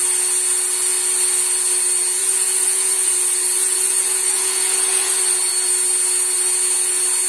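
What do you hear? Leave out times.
Work Sharp knife sharpener's belt motor running steadily at top speed with a constant high whine, as a kitchen knife is drawn across the abrasive belt through the sharpening guide.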